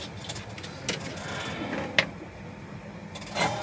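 Small clicks and rustles of hands handling wires and tools on a workbench, with one sharp click about halfway through, over a steady low hum.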